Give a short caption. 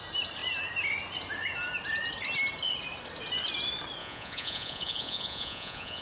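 Small songbirds twittering and chirping almost without pause, in busy runs of quick high notes mixed with a few longer held notes.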